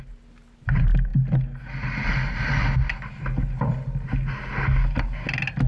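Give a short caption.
Mountain bike ridden over rough forest singletrack, heard through a bike-mounted action camera: rattling clicks and knocks from the bike and mount over roots and rocks, with tyre and wind noise.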